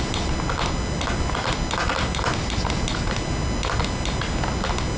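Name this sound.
computer keyboard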